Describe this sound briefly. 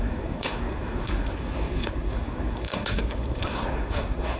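Dead conifer twigs and small branches being snapped by hand for firewood: scattered sharp snaps and cracks with rustling in between.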